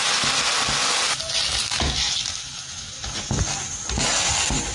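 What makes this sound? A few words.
frying pan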